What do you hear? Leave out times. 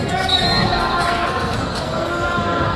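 Basketballs dribbled and bouncing on a hardwood gym floor during play, with voices calling out and a few short high squeaks, all echoing in a large hall.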